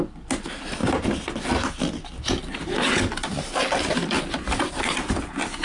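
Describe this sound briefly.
A cardboard product box being opened by hand: the tape is slit.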